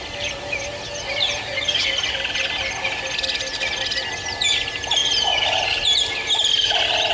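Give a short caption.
Many wild birds calling and chirping together.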